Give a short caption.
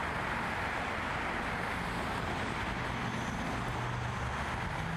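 Road traffic: a steady roar of tyres with the changing engine notes of passing vehicles.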